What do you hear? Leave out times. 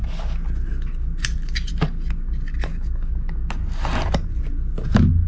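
A cardboard trading-card blaster box being torn open by hand.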